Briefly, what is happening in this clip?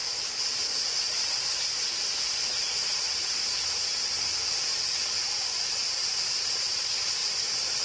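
Flowing water rushing steadily, like a stream or small waterfall, with a continuous high-pitched shrill hiss on top.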